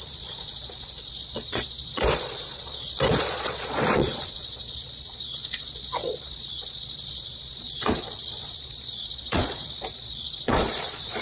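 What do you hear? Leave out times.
A steady high-pitched insect chorus, with a handful of sharp knocks scattered through it.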